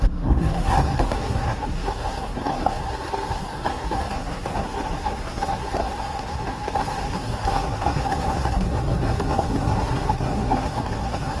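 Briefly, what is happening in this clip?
Snowboard sliding over fresh snow, with wind buffeting the helmet camera's microphone: a steady rumbling hiss with a thin steady tone running through it.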